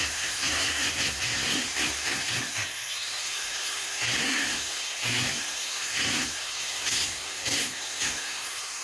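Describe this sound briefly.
Electric orbital sander running against charred wood boards, its whine and the grit on the wood rising and falling in level as it is pressed and moved.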